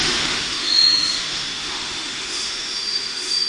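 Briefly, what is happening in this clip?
Rubber-tyred Paris Métro Line 1 train slowing to a stop at the platform: first a rush of rolling noise.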